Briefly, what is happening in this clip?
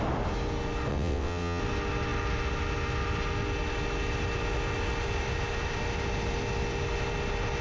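Talaria Sting R electric dirt bike's motor and drivetrain whining steadily at riding speed, over a strong rush of wind on the helmet or bike camera.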